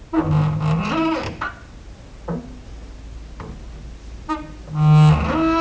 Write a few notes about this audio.
no cricket at that day ... strong wind outside, exercising creaking with wooden doors inside